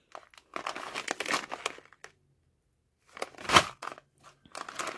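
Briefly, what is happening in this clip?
Plastic-wrapped pouch of hard wax beads crinkling in irregular bursts as it is handled and turned over.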